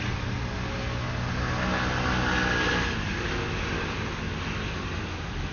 Zuoying, Kaohsiung - Environmental Noise
In the park, Rode NT4+Zoom H4n
左營區 (Zuoying), 高雄市 (Kaohsiung City), 中華民國, 3 March 2012